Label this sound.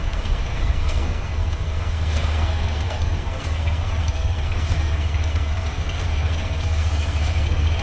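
car engine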